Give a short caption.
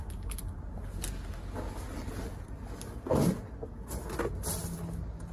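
Water running from an outdoor tap as a hiker fills a water bottle.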